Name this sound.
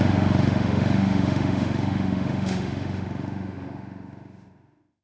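lawn mower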